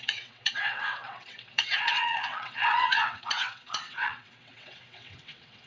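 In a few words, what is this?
frying pan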